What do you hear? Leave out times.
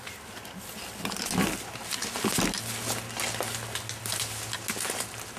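Footsteps crunching and rustling through dry leaf litter and undergrowth, an irregular run of crackles and brushing sounds.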